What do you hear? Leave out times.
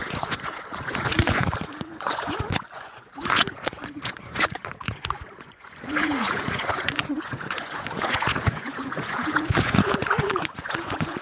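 Lake water splashing and sloshing close to the microphone as a swimmer moves about, in many short, uneven splashes.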